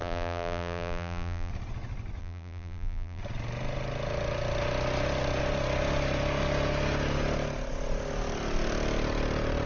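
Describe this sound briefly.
Polaris Sportsman 570 ATV's single-cylinder engine running and revving up and down under load as the ATV, rear tyres chained, pushes through deep crusted snow towing a loaded sled.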